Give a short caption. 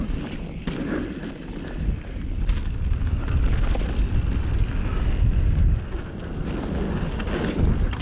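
Mountain bike ridden fast down a dirt trail: tyres rolling and crunching over dirt under a steady rumble of wind on the camera microphone, with frequent clicks and knocks as the bike rattles over bumps.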